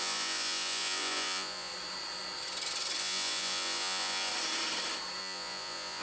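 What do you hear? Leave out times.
A turning tool cutting a spalted maple spindle on a running wood lathe, a steady rasping scrape of steel on spinning wood.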